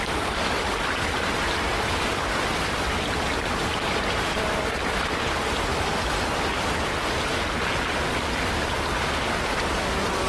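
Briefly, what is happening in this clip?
Steady outdoor hiss of wind and choppy water, with faint light ticks scattered through it.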